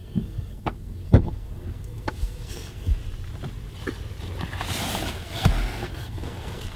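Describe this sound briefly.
Hunting gear being handled in a pickup truck's back seat: scattered knocks and clicks.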